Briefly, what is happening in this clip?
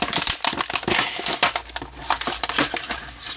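Stiff clear plastic clamshell packaging being pried and pulled apart by hand, crackling and crinkling with many sharp irregular clicks and snaps.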